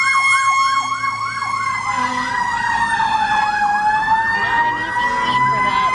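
Fire truck sirens sounding together: one in a rapid yelp of about three rising-and-falling sweeps a second, the other a steady high tone that sags in pitch about four seconds in and climbs back.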